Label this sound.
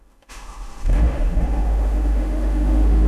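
car engine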